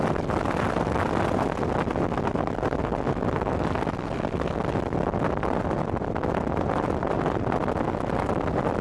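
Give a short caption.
Steady rush of wind over the microphone of a motorcycle riding at road speed, with the engine and road noise blended underneath.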